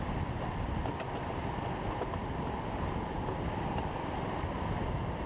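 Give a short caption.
Go-kart at racing speed heard from onboard: a loud, steady rush of wind on the microphone mixed with the kart's engine running.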